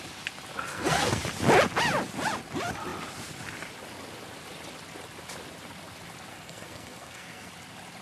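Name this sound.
tent zipper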